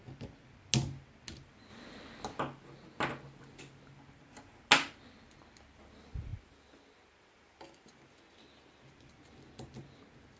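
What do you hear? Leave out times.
Irregular sharp metallic clicks of a lock pick working the pins of an ABUS CISA profile cylinder lock, some much louder than others, with a couple of dull handling thumps.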